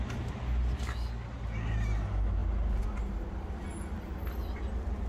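A tabby cat meows briefly, most clearly about two seconds in, over a steady low rumble.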